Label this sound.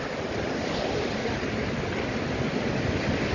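ocean waves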